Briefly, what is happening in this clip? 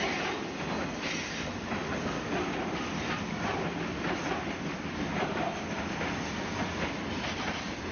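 Steel-coil freight wagons behind a Class 66 diesel locomotive rolling past close by at steady speed: a continuous rumble of wheels on rail with clicks over the rail joints.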